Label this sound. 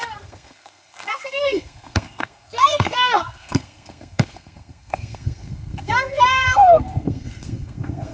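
children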